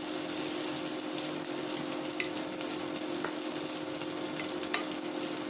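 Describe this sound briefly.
Chopped onion and cumin seeds sizzling steadily in hot oil in an aluminium pressure cooker, stirred with a plastic spoon that scrapes and ticks against the pot now and then. A steady low hum runs underneath.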